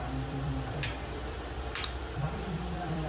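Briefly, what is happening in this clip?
Metal spoon clinking against a ceramic plate while stirring diced raw fish salad.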